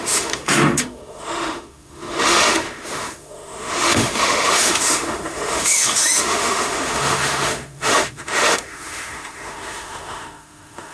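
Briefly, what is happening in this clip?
RC rock crawler's small electric motor and geared drivetrain whining in stops and starts as it crawls over rock and dirt, with scattered clicks and knocks from the chassis and tires.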